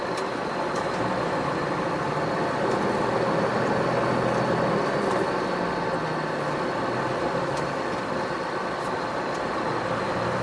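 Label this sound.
truck engine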